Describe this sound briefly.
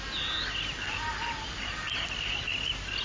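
Forest ambience: birds chirping and calling in many short, high, gliding notes over a steady high buzz, with a low hum underneath.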